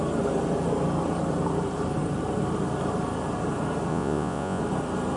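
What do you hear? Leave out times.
Outboard motor of a flat-bottomed marsh boat running steadily at cruising speed, a constant drone, with water washing along the hull.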